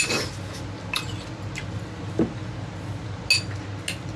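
Cutlery clinking against a plate and a ceramic bowl during a meal: a spoon and fork making a handful of scattered sharp clicks, the loudest about three seconds in.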